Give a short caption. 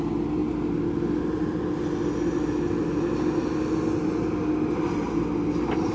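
JCB 3DX backhoe loader's diesel engine running steadily under hydraulic load while the backhoe digs soil and swings it into a dump truck, a constant drone whose pitch rises and dips slightly as the arm works.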